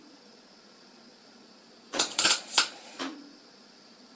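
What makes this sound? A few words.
MIG welder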